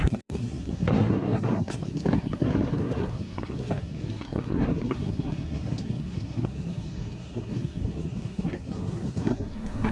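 Wind rushing over the microphone on a small fishing boat: a steady low rush with scattered faint knocks, cutting out for an instant near the start.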